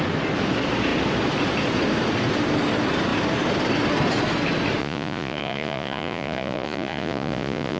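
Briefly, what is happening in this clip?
Busy city street noise.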